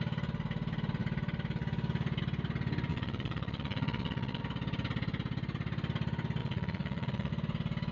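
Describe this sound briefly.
Engine of a motorized bangka outrigger boat running steadily under way, a fast even chugging beat.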